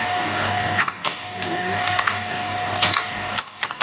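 Computer keyboard typing: about nine scattered key clicks, several in quick pairs, over a steady electrical hum.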